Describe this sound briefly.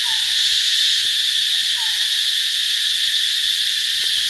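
A steady, high-pitched drone from a chorus of insects.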